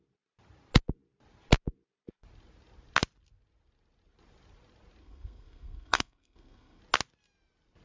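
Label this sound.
air rifle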